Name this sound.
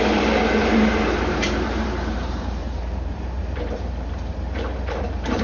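lathe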